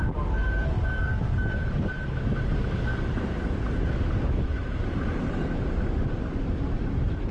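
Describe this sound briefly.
Wind rushing over the microphone of a moving bicycle's camera, with ocean surf breaking on the rocks beside the path.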